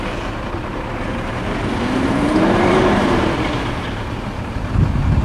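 Road vehicle passing by, its engine and tyre noise swelling to a peak about two and a half seconds in and then fading, with the engine pitch rising and falling over the pass. A few low thumps near the end.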